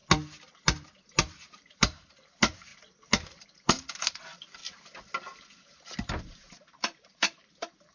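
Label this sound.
blowing tube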